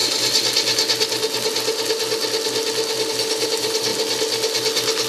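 Hobart N50 commercial stand mixer running on speed 3, its wire whip beating heavy cream in the bowl. The gear-driven motor gives a steady hum with a fast, regular pulse of about four to five beats a second.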